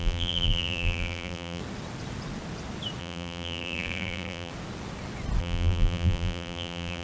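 A bird sings three times, about every three and a half seconds: a short high note followed by a falling trill. Under it are low, irregular thumps and rustling.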